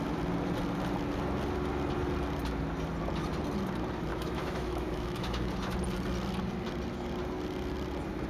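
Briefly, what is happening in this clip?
Engine and cabin noise of a 1988 Toyota 4Runner, heard from inside as it crawls along a rough dirt trail.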